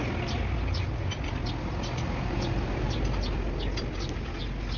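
Irregular light clicks of an open-end spanner working nuts on the studs of a Fiat 480 tractor's service plate, over a steady low mechanical drone.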